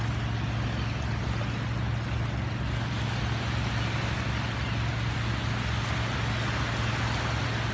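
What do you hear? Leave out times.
Small waves washing ashore under a steady low motor hum.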